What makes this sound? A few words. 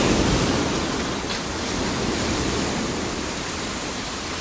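wind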